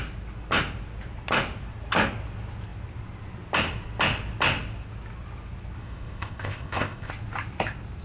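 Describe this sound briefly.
Metal ice scoop working crushed ice for a cocktail: a series of sharp, short clicks and crunches in groups of three or four.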